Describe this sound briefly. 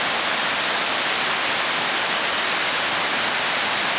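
Water of a small waterfall and its rapids rushing down over granite, a steady dense roar of white water.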